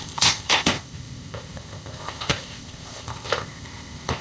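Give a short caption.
Plastic DVD cases being handled.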